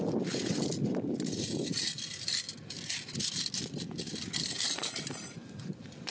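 Thin stainless steel panels of a compact folding grill rattling, clinking and scraping against each other as they are handled, in irregular bursts.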